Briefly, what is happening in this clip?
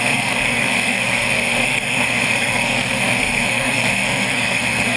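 Single-engine propeller plane's engine and propeller running steadily in cruise, close up from outside the fuselage next to the engine cowling, an unchanging drone with no change in pitch.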